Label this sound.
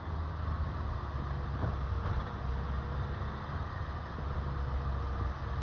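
van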